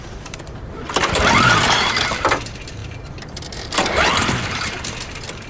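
Gas walk-behind lawn mower being pull-started: two yanks on the recoil starter cord, about a second in and about four seconds in, each whirring the engine over briefly without it catching.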